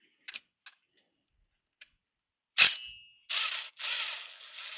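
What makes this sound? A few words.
cordless driver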